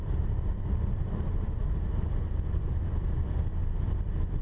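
Steady, deep engine and road noise heard from inside the cabin of a Renault Mégane RS 265, with its 2.0-litre turbocharged four-cylinder, cruising on the motorway.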